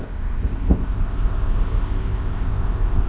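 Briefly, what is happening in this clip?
Lexus LC 500's V8 engine running under way, heard from the driver's seat along with road and wind noise.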